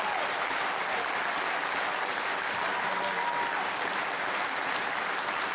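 Audience applause, a steady crowd of hands clapping, with the singers on stage clapping too.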